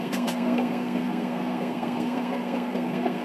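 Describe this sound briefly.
Heavy forging machinery running: a steady hum under dense clattering noise.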